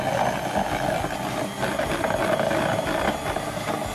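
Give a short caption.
Electric hand mixer running steadily, its beaters whipping egg whites toward a meringue, with frequent clicks of the beaters knocking against the bowl.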